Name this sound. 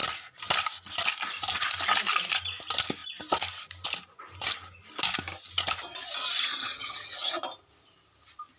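frying fish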